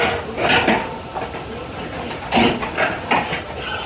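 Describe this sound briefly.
Irregular light metallic clinks and knocks as the parts of a metal smoker are handled and fitted together during assembly.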